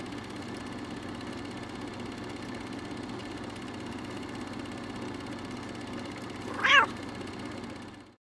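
A single short cat meow about seven seconds in, over a steady low rumbling background noise.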